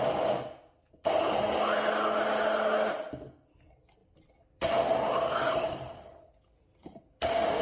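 Stick blender run in short pulses in a plastic jug of pumpkin cake batter: four bursts of one to two seconds, each starting abruptly and trailing off as the motor spins down.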